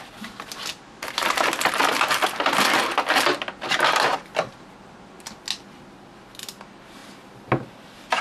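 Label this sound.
packaging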